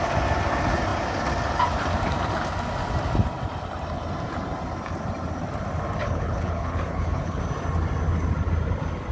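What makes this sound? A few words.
semi-truck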